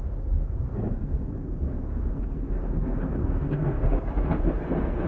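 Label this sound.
thunder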